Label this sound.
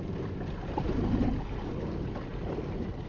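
wind and water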